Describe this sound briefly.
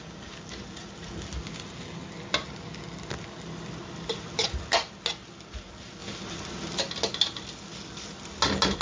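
Egg fried rice being stir-fried in a frying pan: a metal spatula scrapes and taps against the pan in irregular strokes over a steady sizzle.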